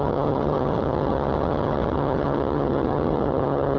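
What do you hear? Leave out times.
Aquatus Prime touchless car wash machinery in operation: a loud, steady rushing noise with a faint motor hum that builds slowly.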